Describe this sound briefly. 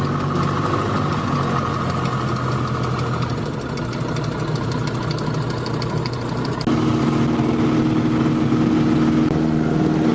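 Single-engine light aircraft's piston engine and propeller running, heard from inside the cockpit.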